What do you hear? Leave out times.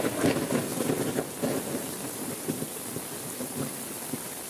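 Steady rain with thunder.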